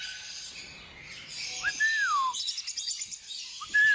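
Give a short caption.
Red-flanked lorikeets calling in a small, high voice.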